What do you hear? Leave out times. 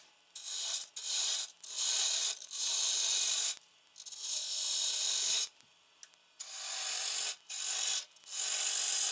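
Spindle gouge cutting into a spinning wood blank on a Record Power lathe.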